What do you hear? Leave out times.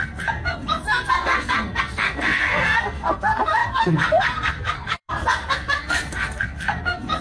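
Several people laughing in many overlapping short bursts.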